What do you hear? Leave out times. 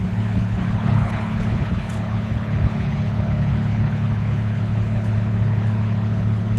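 A steady low hum.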